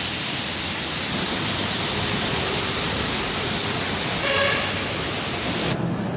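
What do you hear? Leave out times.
Steady noise of rain and passing traffic on a wet city road, with a brief car horn toot.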